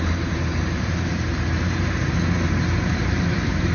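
Engine of a tracked rice-hauling tractor running steadily with a low, even hum as it crawls along loaded with about 100 sacks of rice.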